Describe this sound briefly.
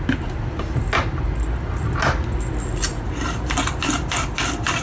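A few separate sharp snips of kitchen scissors cutting green onion over a bowl.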